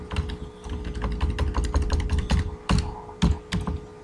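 Typing on a computer keyboard: an irregular run of key clicks as a line of text is deleted and a short word typed, the loudest strokes about three seconds in. A low rumble sits under the keystrokes through the first half.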